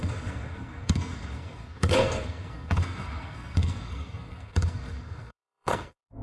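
A basketball bouncing on an asphalt court, about once a second for six bounces, then one more bounce after a short pause. A steady low hum fades in near the end.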